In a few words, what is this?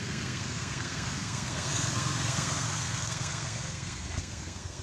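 traffic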